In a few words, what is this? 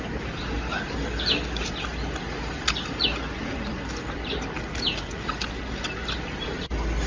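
bird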